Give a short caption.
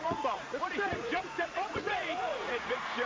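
Men's voices talking steadily over an arena crowd's murmur, with a few sharp thuds from the wrestling ring.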